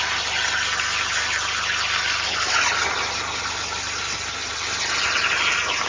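CNC plasma torch cutting steel plate: a steady hiss of the plasma arc and its air jet, easing slightly about two-thirds of the way through.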